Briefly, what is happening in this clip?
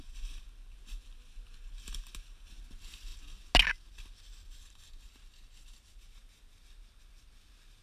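Footsteps crunching through dry leaf litter and brush, with a low rumble on the microphone and a few sharp knocks.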